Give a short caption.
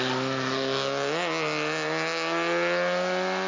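A race car's engine revving hard through a cone slalom, the pitch climbing and dropping again and again as the driver goes on and off the throttle.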